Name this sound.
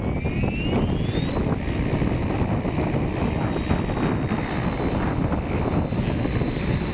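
RC helicopter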